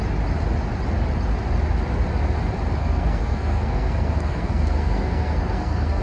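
Steady low rumble of urban background noise by a river quay, with no distinct events.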